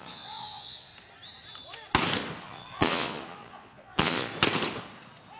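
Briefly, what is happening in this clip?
Police weapons fire.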